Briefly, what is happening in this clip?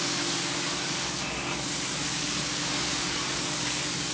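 Truckmount carpet-cleaning wand spraying hot water into the carpet and sucking it back up: a loud, steady hiss of spray and rushing vacuum air, with a steady hum underneath.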